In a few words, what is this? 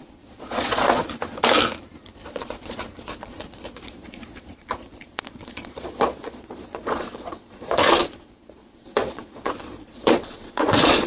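dog puzzle toy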